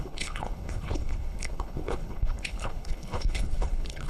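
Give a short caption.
Close-miked chewing and mouth smacking on a spoonful of bibimbap with crunchy vegetables, a run of irregular wet clicks and crunches. A metal spoon scrapes and clinks in a stainless steel mixing bowl in between bites.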